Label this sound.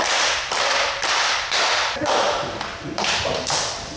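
drum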